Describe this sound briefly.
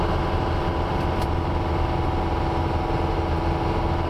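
1974 VW Super Beetle's 1776 cc air-cooled flat-four, with stock peashooter exhaust, running at a steady, even speed, heard from inside the cabin. Road noise from the gravel surface runs underneath.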